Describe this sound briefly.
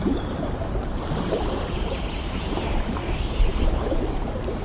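Steady running, trickling water.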